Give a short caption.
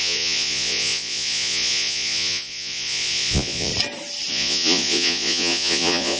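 Chicken masala sizzling and steaming in a large aluminium pot, a steady hiss.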